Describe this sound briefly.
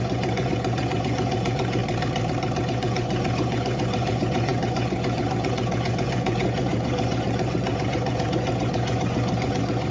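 An old Dodge police sedan's engine idling steadily, with no change in speed. It is left running so the automatic transmission's fluid level can be checked.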